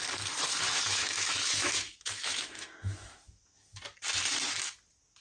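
Small clear plastic bags of diamond painting drills crinkling and rustling as they are handled and shifted around. The rustling is steady for about two seconds, then comes in a few shorter bursts with quiet gaps between.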